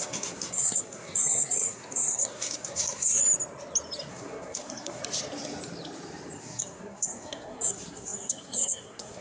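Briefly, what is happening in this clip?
Northern cardinals giving short, high chip calls, repeated at irregular intervals throughout.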